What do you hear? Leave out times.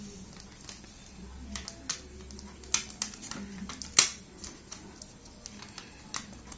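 Scattered small clicks and taps of fingers and plastic as a flat ribbon cable is worked into the connector on an LED TV panel's circuit board.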